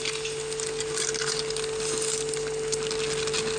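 Maida (refined wheat flour) pouring into a glass bowl, a faint soft patter and rustle with small ticks, over a steady hum.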